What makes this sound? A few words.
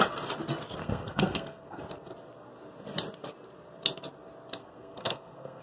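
sewing machine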